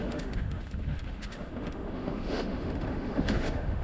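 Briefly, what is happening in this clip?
Wind buffeting the microphone as a mountain bike descends a dirt trail at speed, over the hiss of tyres rolling on dirt and gravel.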